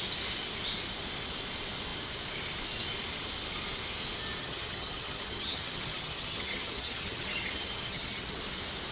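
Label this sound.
bird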